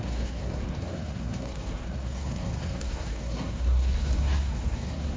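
Octopus, shrimp and butterfish sizzling steadily on a mesh mat over a hot charcoal grill, a soft even hiss, with a low rumble swelling about three and a half seconds in.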